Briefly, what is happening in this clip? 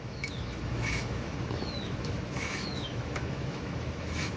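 Raw potato being cut on a boti, a curved fixed kitchen blade: faint crisp slicing and scraping with a few light clicks.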